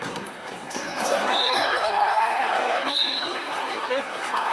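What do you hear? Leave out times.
Live high school basketball game in a gymnasium: the ball dribbling on the hardwood floor, a few short sneaker squeaks, and players and spectators shouting and talking indistinctly, echoing in the large hall.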